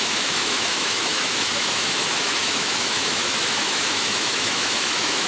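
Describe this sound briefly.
Steady rushing of a small waterfall and shallow stream running over rocks, an even, unbroken hiss of flowing water.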